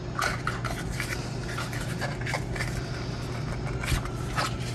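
Fingers handling a small cardboard box as it is opened to take out a nail polish bottle: light scraping with a few soft ticks scattered through.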